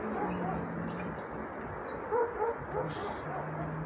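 A frightened cat growling low and drawn out in stretches of about a second, with a few short higher cries about two and a half seconds in.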